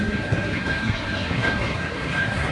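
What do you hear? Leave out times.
Freight train of empty intermodal well cars rolling past: a steady rumble and clatter of steel wheels on rail, with a steady high-pitched squeal running through it.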